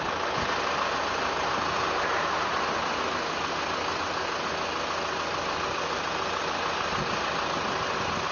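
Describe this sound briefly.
Diesel engine of a Dieci L-4700 self-loading concrete mixer running steadily while its hydraulics tilt the mixer drum up and lower it again.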